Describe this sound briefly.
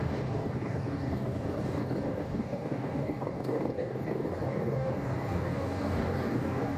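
Bombardier Traxx class 187 last-mile electric locomotive moving on power from its onboard diesel generator, with a steady engine drone and rolling noise from the wheels on the track. It slowly grows louder as the locomotive comes close and passes.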